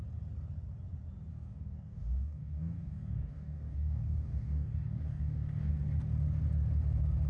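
Off-road vehicle's engine running with a low rumble that grows steadily louder through the second half.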